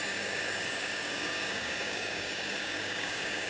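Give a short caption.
Electric hand blender fitted with its chopper bowl, running as a steady whine while it emulsifies oil into a salad dressing.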